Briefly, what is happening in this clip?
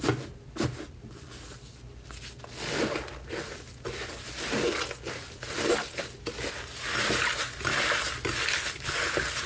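Hands tearing apart and squeezing a crumbly, crunchy slime speckled with glitter sequins: many small crackles, pops and tearing sounds, thick through the first two-thirds.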